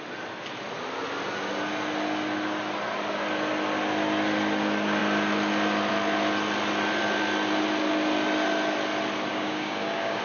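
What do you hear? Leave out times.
A vehicle's engine running with a steady drone.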